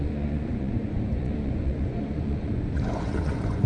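Steady low wind rumble on the microphone. About three seconds in comes a short swish and splash of legs wading through knee-deep water.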